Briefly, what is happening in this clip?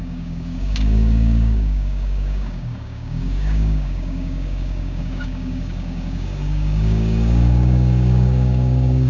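A 1985 Toyota rock crawler's engine revs up and drops back again and again as the truck climbs over rock ledges, with a few sharp clicks in between.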